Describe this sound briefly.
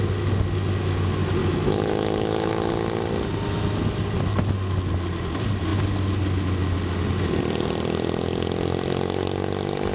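Motorcycle engine running on the move.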